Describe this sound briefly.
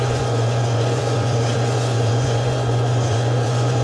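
Steady electric hum of a home coffee roaster's fan and motor running, with the rustle of roasted coffee beans being stirred by a wooden spoon in a steel cooling bowl.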